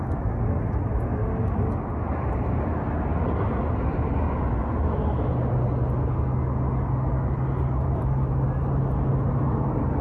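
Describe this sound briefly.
Steady low rumble of road traffic.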